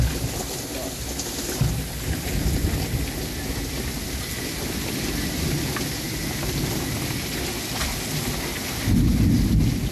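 Heavy rain pouring down in a thunderstorm, a steady hiss, with low rumbles of thunder, the loudest about nine seconds in.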